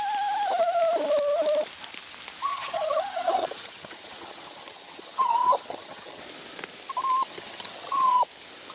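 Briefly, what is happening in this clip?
A dog whining: one long whine that slowly falls in pitch.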